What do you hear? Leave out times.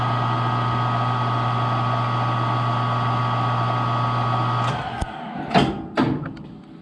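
Grizzly G0776 lathe running steadily, a motor-and-gear hum, with a cast iron pulley in its four-jaw chuck.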